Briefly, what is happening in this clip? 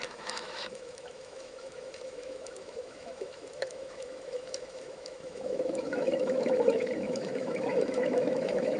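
A scuba diver's regulator recorded underwater.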